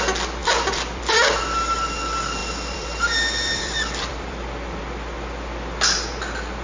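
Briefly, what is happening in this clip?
A paper party blower blown several times.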